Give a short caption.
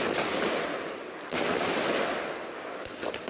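Burn it 'Quantum' consumer firework cake firing.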